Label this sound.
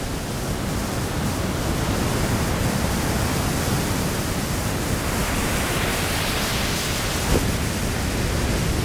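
noise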